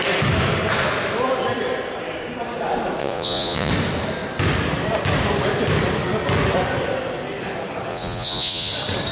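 Basketball bounced on a hardwood court as a player readies a free throw, with indistinct voices echoing in a large hall. Short high squeaks come near the end.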